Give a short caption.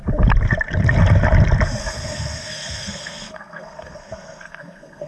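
Scuba diver breathing through a regulator underwater.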